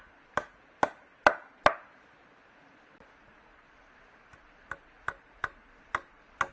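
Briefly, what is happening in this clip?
Chopping.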